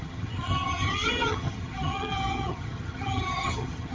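A baby fussing in three short, high, wavering cries, the first rising and falling in pitch.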